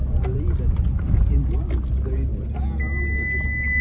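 Low, steady in-cabin rumble of a vehicle driving slowly over a rough grassy field track. A single steady high beep starts about three seconds in and lasts about a second.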